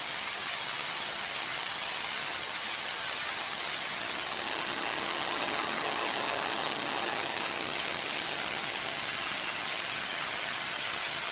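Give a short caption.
Steady rushing of a park fountain's falling water.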